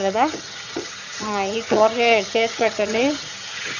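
Amaranth (thotakura) leaves sizzling in an aluminium kadai while a wooden spatula stirs them, with a voice speaking over it in two stretches.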